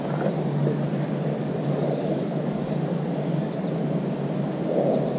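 Steady low rumble of outdoor background noise, with a few faint, short bird chirps.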